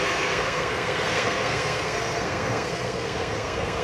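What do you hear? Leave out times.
Twin jet engines of an Air Canada Rouge Airbus A320-family airliner running at taxi power, a steady whine over a rushing hum.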